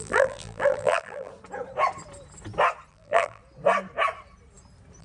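A run of about eight short, sharp dog barks over some four seconds, which stop about a second before the end.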